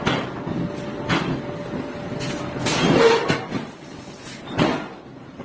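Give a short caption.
Forge-shop noise.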